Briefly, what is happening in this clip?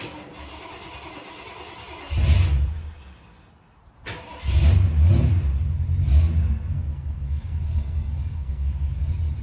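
1979 Lincoln Continental's 460 V8 being started.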